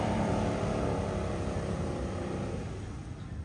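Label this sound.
truck engine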